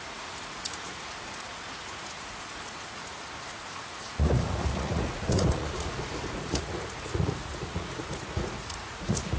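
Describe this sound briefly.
Steady rain, with scattered sharp ticks of drops.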